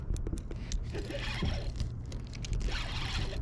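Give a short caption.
Fishing reel working against a hooked king salmon.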